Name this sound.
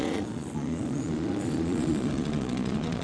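ATV engine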